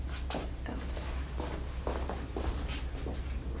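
A handful of short, soft knocks and bumps, spread unevenly over a few seconds, over a steady low hum.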